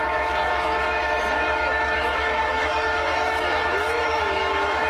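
Diesel locomotive's multi-chime air horn starting suddenly and held as one long steady chord, with a crowd's voices faintly underneath.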